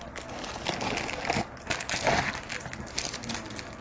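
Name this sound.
packaging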